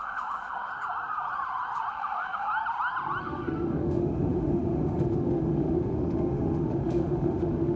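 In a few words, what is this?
siren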